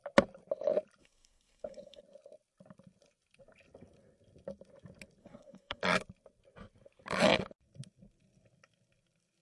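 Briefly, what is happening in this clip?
Underwater sound picked up by a diver's camera: muffled rumbling and bubbling water.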